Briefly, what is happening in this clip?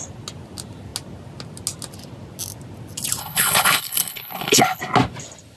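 Protective plastic film being peeled off acrylic pieces: scattered small crackles and clicks.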